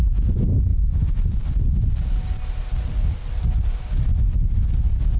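High wind buffeting the microphone: a loud, low rumble that surges and dips with the gusts, then cuts off abruptly at the end.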